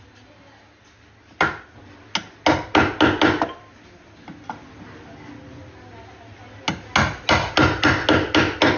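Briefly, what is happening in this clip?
Carpentry work on a wardrobe drawer fitted with ball-bearing metal slides.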